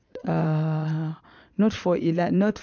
Office Zubo Trust, Binga, Zimbabwe - Donor sharing secrets of ilala basket weaving
Donor and I are diving into some of the secrets of ilala weaving. i’m fascinated to understand more about the actual making of ilala baskets and the intricate knowledge on how best to treat the natural resource of ilala (palm leave) to ready it for producing “good quality crafts”. The occasion for this interview recording with Donor Ncube was her organising, participating in and documenting the ilala weavers workshop in Chinonge. Donor is ilala crafts and financial assistance officer at Zubo Trust.
27 September 2018, ~15:00